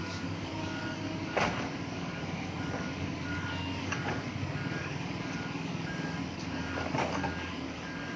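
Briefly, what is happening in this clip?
Backhoe loader's diesel engine running steadily under digging load, with occasional sharp knocks as the bucket scrapes and strikes soil and stones.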